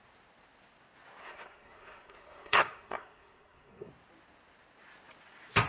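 Flip-top plastic cap on a metal can of boiled linseed oil snapping open with a sharp click about two and a half seconds in, followed by a smaller click, amid soft handling rustles. Near the end comes a sharp knock with a brief high metallic ring.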